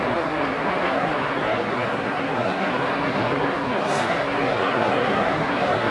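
Steady rushing of wind and water with a faint low hum beneath, from a large ro-ro cargo ship passing under way. A brief high-pitched sound comes about three and a half seconds in.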